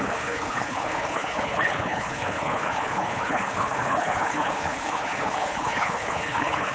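Water rushing steadily over a wide rock-slab waterfall, an even unbroken hiss.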